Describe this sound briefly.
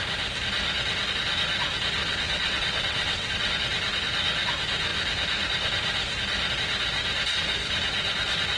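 SB7 spirit box sweeping through radio stations, putting out a steady hiss of static.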